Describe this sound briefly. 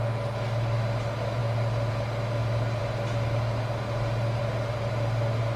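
Steady hum of a Tevo Tarantula 3D printer's cooling fans running while it sits still and the hot end heats, with an even low drone and a fainter higher whine above it.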